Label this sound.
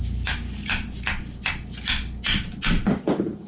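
tapping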